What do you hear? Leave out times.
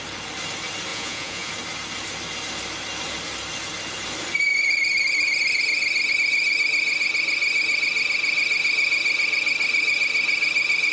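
Metal lathe turning a metal bar, with the cutting tool hissing against the work.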